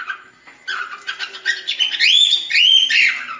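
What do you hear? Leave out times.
Cockatiel singing.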